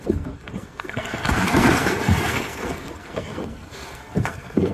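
A person jumping from a small boat into the sea, a loud splash about two seconds in, followed by water sloshing around him.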